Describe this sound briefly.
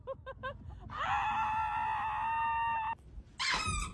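Dachshund howling: a drawn-out howl, a few short yips.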